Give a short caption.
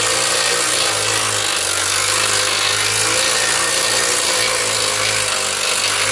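Ridgid compact cordless impact gun with a 22 mm socket, driven clockwise on the spare wheel hoist to wind its cable up and raise the spare tyre: three short trigger bursts.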